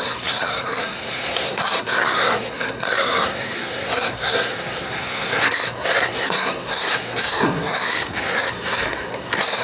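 A stick of graphite scraping across a concrete wall in short, scratchy drawing strokes, about two a second, with a brief pause about halfway through.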